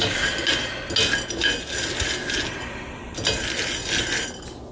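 Coffee beans being stirred with a spoon in a small cast iron skillet while roasting: a dry rattling scrape with scattered sharp clicks that stops shortly before the end. The beans have not yet reached first crack, so the clicks are beans knocking against the pan rather than cracking.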